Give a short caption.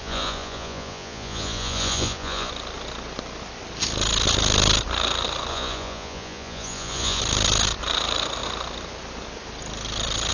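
Domestic cat purring steadily.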